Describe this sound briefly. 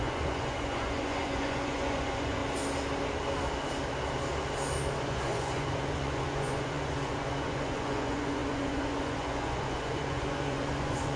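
Seibu 2000 series electric train running, heard from inside the car: a steady rumble of wheels and running gear with a constant low hum from the traction equipment.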